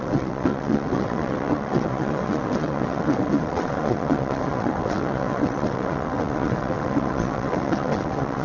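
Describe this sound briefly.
A heritage passenger train running along the line, heard from a coach window: a steady rumble of wheels on rail.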